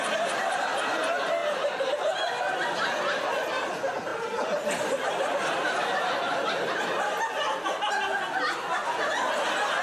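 A theatre audience laughing together, a continuous mass of many voices that holds steady throughout.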